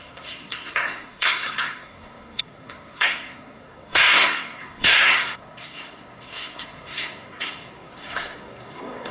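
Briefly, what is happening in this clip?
Hammer blows on a flat screwdriver set against the rusty bottom-bracket lockring of an old steel bicycle frame, knocking it loose.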